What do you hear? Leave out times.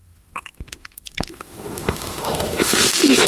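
Biting into and chewing a sauce-soaked, crumb-coated Korean corn dog close to the microphone.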